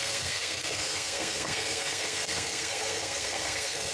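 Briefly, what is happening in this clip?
Cut vegetables sizzling as they fry in a frying pan, a steady hiss.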